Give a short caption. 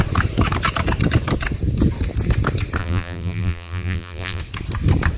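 Wet magic sponge (melamine foam) scrubbing a uPVC door panel in rapid rubbing strokes with short pauses, lifting black scuff marks.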